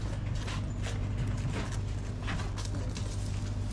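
Shop room tone: a steady low hum with scattered light knocks and clicks, about one every second.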